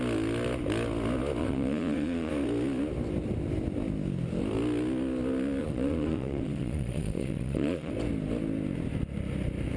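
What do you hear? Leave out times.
Motocross bike engine racing round a dirt track, heard from the rider's helmet camera: the revs climb and drop back again and again as the rider accelerates, shifts and backs off for turns and jumps.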